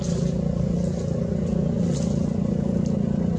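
A motor engine running steadily off-screen, a low hum that grows slowly louder, with a few short high-pitched ticks or chirps over it.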